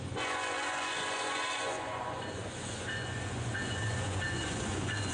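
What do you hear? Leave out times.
Diesel freight locomotives running as they pass, their air horn sounding several blasts, one of them short, warning at a level crossing. Loaded coal hopper cars follow with wheels clacking on the rails.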